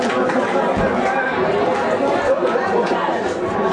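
Crowd of people talking and shouting over one another, a dense babble of many voices, with a single dull thump about a second in.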